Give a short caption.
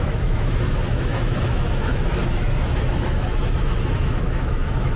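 Steady, loud low rumble of a spray paint booth's ventilation airflow and fans running.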